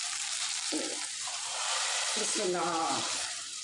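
Hot oil with fried onion, garlic, tomato and cumin (a tarka for dal) sizzling in a frying pan, a steady hiss that fades slightly towards the end.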